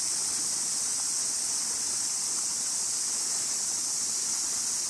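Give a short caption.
Cicadas singing in a steady, high-pitched summer chorus that does not let up.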